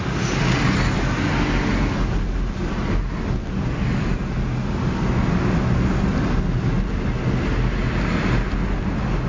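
Steady low rumble of a car running, heard from inside the cabin.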